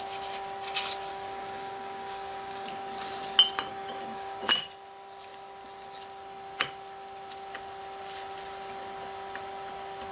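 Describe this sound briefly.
Steel parts of a three-jaw lathe chuck clicking and knocking as the toothed scroll ring is worked down into the chuck body, a tight fit.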